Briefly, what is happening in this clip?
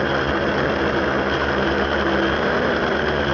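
Quadcopter's electric motors and propellers whirring steadily, heard close up from a camera mounted on the frame, the pitch wavering slightly as the craft manoeuvres.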